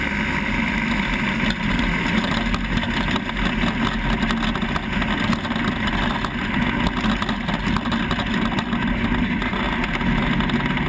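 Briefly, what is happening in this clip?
Engine of a four-wheeled off-road vehicle running continuously as it drives over sand, loud and close, its pitch rising and falling with the throttle.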